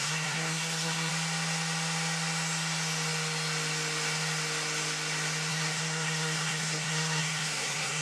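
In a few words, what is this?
table saw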